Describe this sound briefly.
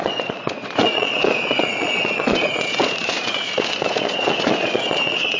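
Fireworks rockets exploding: a dense run of sharp bangs and crackles, overlaid by several high whistles that each fall in pitch.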